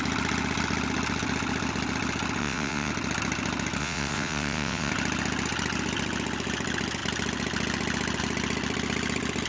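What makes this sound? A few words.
aircraft engine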